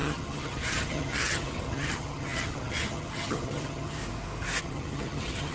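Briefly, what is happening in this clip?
Plastic dough scraper spreading a soft filling over rolled-out dough.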